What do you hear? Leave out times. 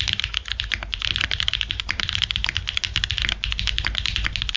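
Fast, continuous typing on a Dropbear60 60% mechanical keyboard with lubed Black Cherry Pie linear switches (nylon bottoms, Kailh Black stems, Cherry tops) on an FR4 plate, GMK keycaps and a polycarbonate case.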